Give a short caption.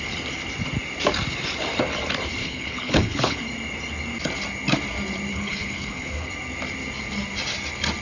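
Plastic bag crinkling and a cardboard pizza box and sauce packets being handled, many short clicks and rustles, over steady high-pitched insect chirping.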